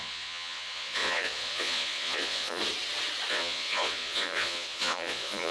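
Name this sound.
stirring pan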